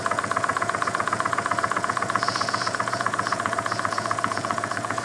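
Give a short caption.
Cotswold Heritage Perseus model horizontal steam engine running smoothly on live steam, its rapid, even exhaust beats over the steady rush of the gas burner under the boiler.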